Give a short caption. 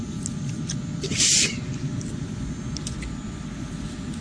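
A steady low background rumble.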